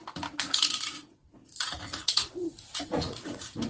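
Plastic toy toothbrush scrubbing over the plastic teeth of a toy dentist jaw model, a run of rapid scratchy clicks in two bouts with a short pause between them.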